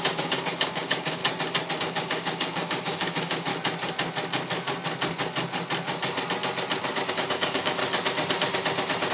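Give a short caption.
CNY E900 computerised embroidery machine stitching out a design at speed: a rapid, even clatter of needle strokes that goes on without a break.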